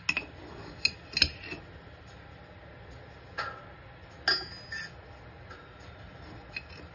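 A spoon and glass jars clinking and knocking against a metal mug and a wooden table while instant coffee is spooned out: a handful of separate clinks, with a longer ringing clatter about four and a half seconds in.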